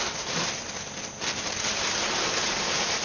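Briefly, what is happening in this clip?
Fruit and vegetables being packed back into a cardboard produce box.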